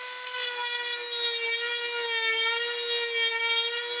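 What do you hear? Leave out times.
High-speed rotary carving tool running with a steady high-pitched whine as it cuts into wood.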